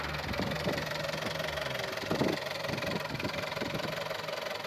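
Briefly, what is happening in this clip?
Volkswagen 1.2 TSI petrol engine idling.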